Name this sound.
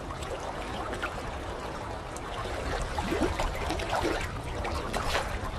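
water lapping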